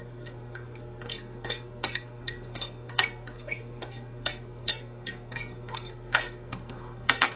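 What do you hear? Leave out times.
Metal fork clinking and scraping against a small glass bowl as chopped celery is knocked out of it.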